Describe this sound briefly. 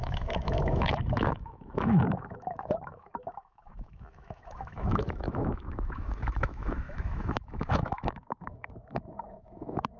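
Muffled water sloshing and underwater rumble picked up by an action camera held in the sea as it dips below and rises above the surface. The sound cuts off sharply and returns several times.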